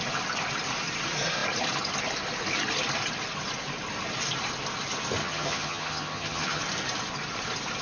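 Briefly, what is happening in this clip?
Flowing river water.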